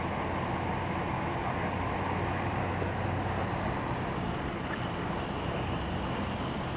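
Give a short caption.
Steady low hum of emergency vehicles idling.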